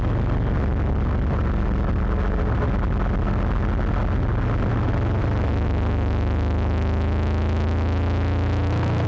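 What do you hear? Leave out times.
Motorcycle engine running at road speed under steady wind rush, heard from a camera riding on the bike.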